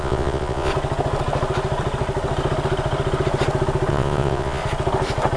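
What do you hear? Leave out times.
KTM Duke 200's single-cylinder four-stroke engine running steadily at low revs with an even pulsing beat, the bike rolling slowly over loose rock.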